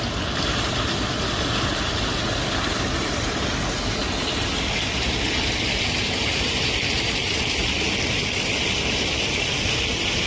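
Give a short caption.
Small woodland brook running.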